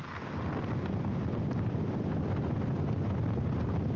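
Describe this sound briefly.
Wind rushing and buffeting over the microphone of a moving vehicle, mixed with the vehicle's engine and tyre noise.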